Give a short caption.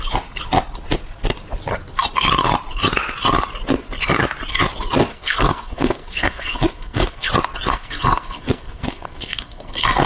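A person biting and chewing hard ice: a dense, continuous run of sharp crunches and cracks close to the microphone.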